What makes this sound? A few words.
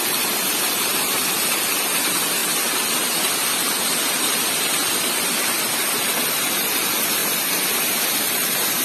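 waterfall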